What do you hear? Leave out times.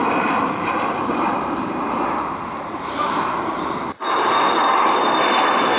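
Regional jets' turbofan engines at climb power passing overhead, loud and steady, with a thin high fan whine.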